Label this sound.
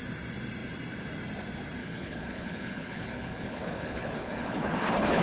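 freight train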